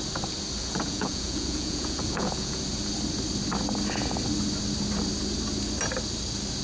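Scattered light metallic clicks and clinks of an adjustable wrench and screwdriver working a nut and bolt on a PVC frame, the sharpest about two seconds in and again near the end. Behind them, insects chirr steadily and a low hum runs throughout.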